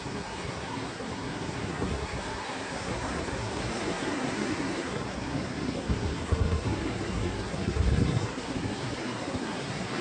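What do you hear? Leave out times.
Ocean surf washing onto the beach, with wind rumbling on the microphone.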